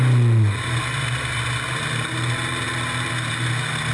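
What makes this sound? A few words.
race car engine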